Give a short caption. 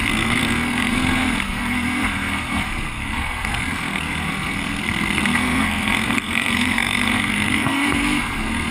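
Dirt bike engine running as the bike rides along a dirt trail, with rushing noise over it.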